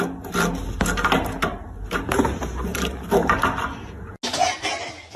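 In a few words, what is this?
cat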